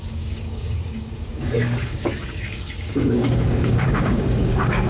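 Amana clothes dryer started about three seconds in: its drum motor comes on and runs with a steady hum, with a few sharp clicks over it. Water from a running washing machine can be heard underneath.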